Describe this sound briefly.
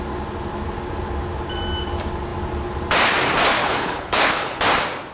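Steady mechanical hum of the indoor range's ventilation.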